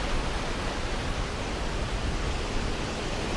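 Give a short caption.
Steady seaside wind rushing over the microphone.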